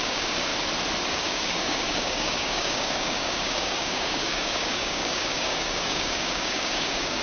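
Steady rushing of a stream and small waterfall, an even noise with no breaks.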